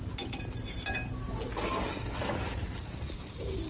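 Metal tongs clinking against a metal pan while grilled chicken pieces are lifted off a gas grill: two sharp, ringing clinks in the first second or so, over a steady low hum.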